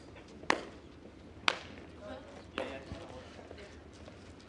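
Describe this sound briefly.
Lawn bowls clacking together on an indoor carpet rink: one loud, sharp clack.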